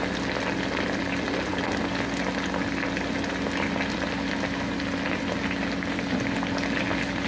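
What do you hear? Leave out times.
Cornflour-coated boneless chicken pieces deep-frying in hot oil: a steady bubbling sizzle full of small crackles and pops as a wire skimmer turns them. A low steady hum runs underneath.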